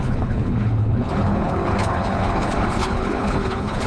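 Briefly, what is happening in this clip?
Rally car engine heard from inside the cabin at speed, its pitch repeatedly climbing under acceleration and dropping at gear changes and lifts. Sharp clicks and clatter from the car running over a gravel road come through on top.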